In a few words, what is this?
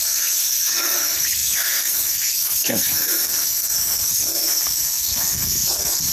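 footsteps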